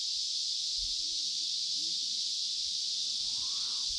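Steady, high-pitched insect chorus, an unbroken drone that holds at one level throughout.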